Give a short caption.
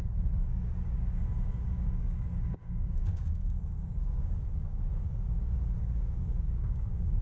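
Subway train running between stations, heard from inside the car: a loud, steady low rumble of wheels on rail.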